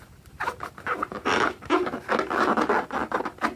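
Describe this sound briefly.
Hands gripping and rubbing a rubber balloon: a sharp click.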